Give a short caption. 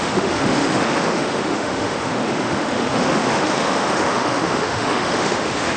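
Rough cyclone surf breaking on the shore.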